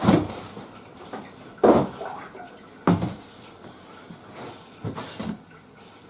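Handling noise while unpacking a large cardboard box: four or five separate dull thumps and knocks, with light rustling and footsteps on a wooden floor between them.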